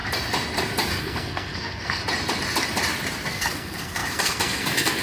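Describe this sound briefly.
Empty grain hopper cars of a long freight train rolling past, a loud, steady run of wheels clattering on the rails.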